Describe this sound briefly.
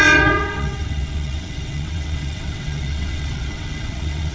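A pair of NSW 44 class Alco diesel locomotives passing at speed, their engines throbbing, with the clatter of a container freight train on the next track.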